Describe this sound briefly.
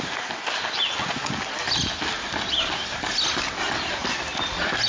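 Runners' footsteps slapping on asphalt as they pass close by, over small birds chirping throughout.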